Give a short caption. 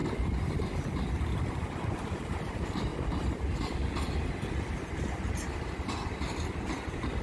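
Freight train wagons rolling past.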